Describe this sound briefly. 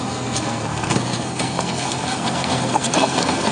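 A 50 hp tractor's engine running steadily as it pulls a disc plough through soil.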